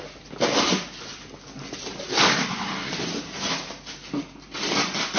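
A cardboard shipping box being opened by hand: flaps pulled back and packing inside rustled and scraped, in three noisy bursts, about a second in, around two and a half seconds, and near the end.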